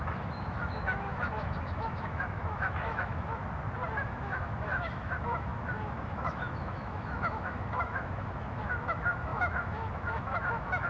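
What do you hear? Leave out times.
A flock of birds calling without let-up, many short calls overlapping one another, over a steady low rumble.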